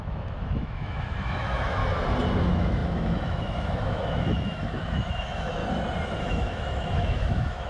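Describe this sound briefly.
GO Transit bilevel commuter train passing close.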